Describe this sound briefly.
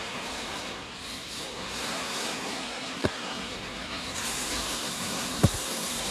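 Steady outdoor background noise over a quiet residential street.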